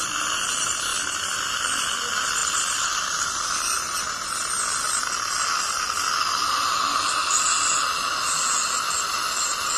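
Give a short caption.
Ultrasonic dental scaler running with its water spray, a steady high-pitched hiss and whine as the tip scales heavy tartar off the lower front teeth.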